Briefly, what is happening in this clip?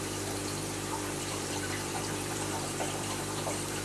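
Reef aquarium running: a steady trickle of circulating water over a constant low hum from its pumps.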